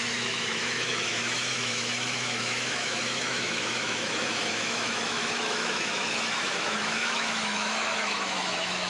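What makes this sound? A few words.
4x4 engine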